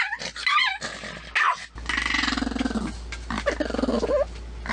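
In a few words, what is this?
dog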